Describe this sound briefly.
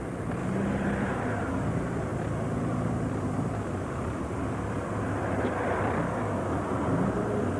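Car engine heard from inside the car while driving in town, its pitch rising and falling several times as it accelerates, eases off and changes gear, over steady road noise.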